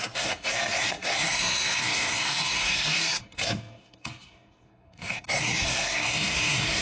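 Power drill with a twist bit boring out holes in the plastic underside of a car's front bumper. A few quick trigger bursts give way to a steady run of about two seconds, then a short burst and a pause. A longer run follows whose whine dips briefly as the bit bites.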